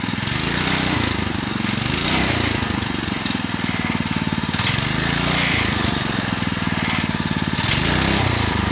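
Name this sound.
small engine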